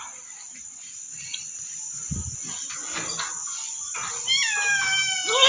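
White domestic cat meowing twice near the end, the second meow louder, rising and then held. A single dull thump about two and a half seconds in.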